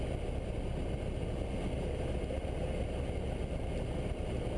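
Steady engine and wind noise inside a Cessna 172 cabin. The engine is throttled back to idle for a power-off stall, and the level stays even throughout.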